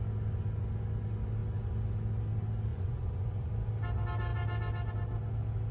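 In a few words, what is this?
bus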